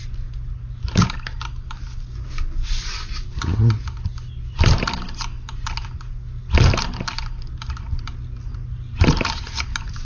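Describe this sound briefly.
Scattered clicks and light knocks from a small brass model engine being turned over by hand and its miniature RC carburetor being handled, over a steady low hum. The ignition is off, so the engine does not fire.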